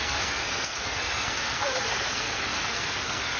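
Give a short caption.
Rain falling steadily, an even hiss without a break.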